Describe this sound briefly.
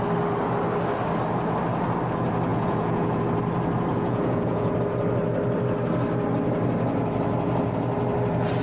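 Kenworth T660 semi truck's diesel engine idling steadily.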